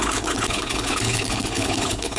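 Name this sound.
file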